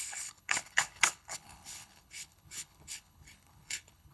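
Flashlight tail cap being screwed onto the Olight M2R Pro's aluminium body by hand: the threads rasp in a run of short scratchy strokes, about a dozen, loudest at first and fading as the cap is tightened.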